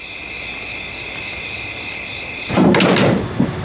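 Steady high chirring of night insects, then about three seconds in a wooden door opens with a loud clunk and rattle, followed by a couple of softer knocks.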